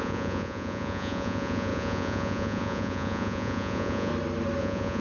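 A loud, steady hum with several unchanging pitches layered over a haze of noise.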